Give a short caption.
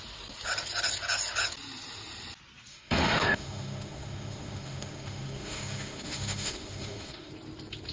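Kitchen cooking sounds over several quick cuts: hissing like food sizzling in a hot pan, and stirring and handling noises.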